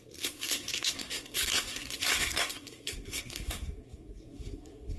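A foil pack of Bowman baseball cards being torn open and the cards handled with gloved hands. There is a quick flurry of crackling and tearing over the first four seconds, then quieter rustling.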